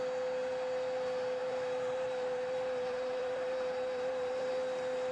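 A football commentator's single long held shout celebrating a goal, one steady unbroken note, over a stadium crowd cheering.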